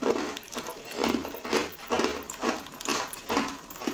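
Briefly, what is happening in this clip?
Close-miked ASMR eating sounds of a green jelly dessert being bitten and chewed: a dense, uneven run of short sharp clicks and mouth smacks.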